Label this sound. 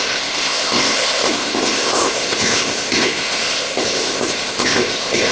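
frying food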